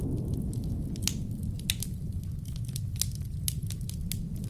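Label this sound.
fireplace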